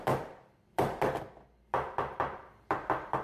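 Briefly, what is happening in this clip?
A metal loaf pan full of cake batter being rapped down on a tabletop again and again, to settle the batter. The knocks come in quick bursts of two to six, each with a short ringing tail.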